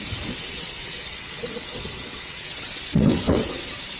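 Onions sizzling in a pot with a steady hiss while being stirred. About two and a half seconds in, the spoon knocks against the pot two or three times.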